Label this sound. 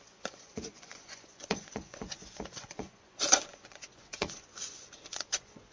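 card pack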